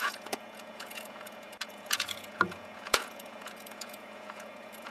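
A few sharp metal clinks and knocks from a wrench and the metal pump parts being handled as the pump head's mounting bolts are tightened to the motor, the loudest about three seconds in.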